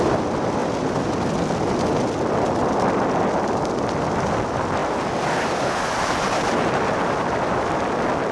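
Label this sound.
wind noise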